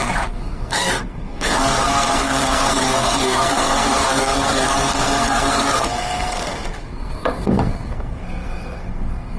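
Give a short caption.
Power drill spinning the neck-turning cutter on a Hornady case trimmer, shaving the neck of a brass rifle case slowly with a steady whine.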